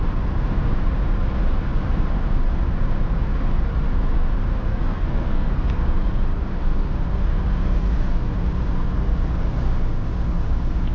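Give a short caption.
Inside the cabin of a BMW E46 320d cruising at a steady speed: its 2.0-litre four-cylinder turbodiesel running with a steady low drone under constant tyre and road noise.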